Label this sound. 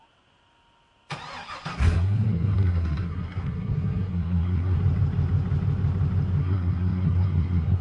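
car exhaust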